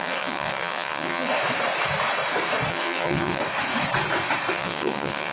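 Freight train of hopper cars rolling past, a steady rumble and hiss of wheels on rail with occasional clacks as wheels cross rail joints, loudest at the start.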